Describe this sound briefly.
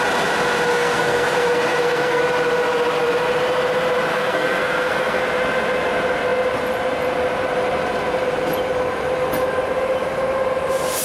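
EP2K passenger diesel locomotive pulling away with its train.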